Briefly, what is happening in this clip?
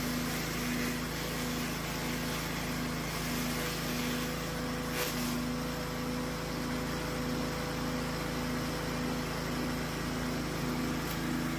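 Single-cylinder 6.5 HP Matrik petrol engine running steadily at working speed, driving a forage chopper's blades with a regular pulsing hum, as green grass stalks are fed in and chopped. A few brief crackles come now and then.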